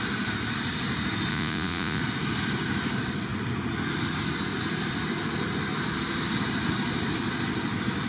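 Steady outdoor background noise with no distinct events and no monkey calls.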